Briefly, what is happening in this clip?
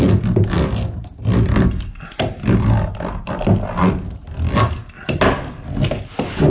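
A small hand roller is pressed back and forth over stick-on, foil-faced sound-deadening panels on the sheet-metal rear wheel well of a Sprinter van. It makes a run of rumbling strokes with knocks and foil crinkle.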